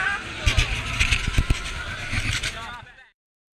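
People's voices close to an action camera, with low wind rumble and handling thumps on the microphone. The sound cuts off suddenly about three seconds in.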